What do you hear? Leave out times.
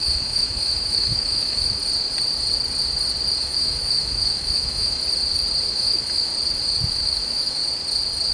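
Crickets singing in a steady, high-pitched chorus, with a few low rumbles underneath.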